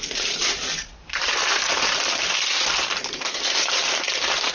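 Crinkling plastic as the film-covered diamond painting canvas is handled, with a short pause about a second in.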